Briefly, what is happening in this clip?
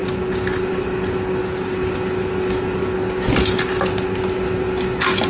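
Cockatiels' beaks clicking on seed and the plastic feeder tray.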